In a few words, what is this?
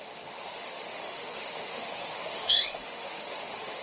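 seedeater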